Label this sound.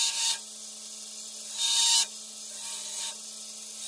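belt grinder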